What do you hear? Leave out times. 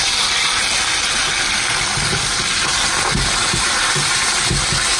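Swai fillets sizzling steadily as they fry in oil in a cast-iron skillet, with a few dull knocks of a spatula against the pan.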